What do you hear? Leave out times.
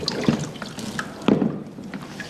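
Handheld shower head spraying water onto a client's hair over a shampoo basin while the hair is rinsed.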